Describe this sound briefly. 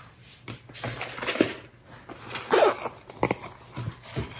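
Small beads, sequins and glitter being shaken out of plastic toy containers onto a tray of slime: irregular rattling, clicking and light pattering, with the plastic containers knocking and rubbing as they are handled.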